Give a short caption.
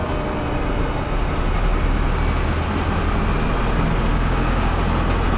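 An air-suspension sleeper bus's engine and road noise, heard from inside the cabin while the bus is moving.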